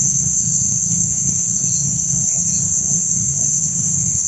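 Steady, unbroken high-pitched insect chirring, over a low steady rumble.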